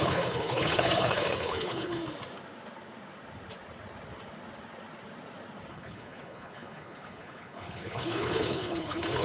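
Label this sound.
sewing machine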